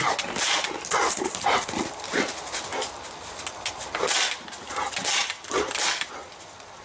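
A dog barking, several short, sharp barks with pauses between them.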